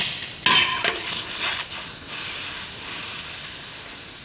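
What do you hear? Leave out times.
An airsoft BB hits a stacked soda can. First a sharp snap.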